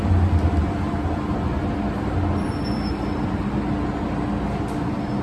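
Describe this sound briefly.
Interior running noise of a Hong Kong MTR M-train slowing into a station: a low rumble of wheels on rail that fades as the train slows, under a steady motor hum.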